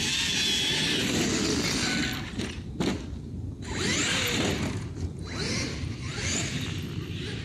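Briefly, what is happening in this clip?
Traxxas X-Maxx RC monster truck running on grass: its brushless electric motor and drivetrain whine, rising and falling in pitch with the throttle.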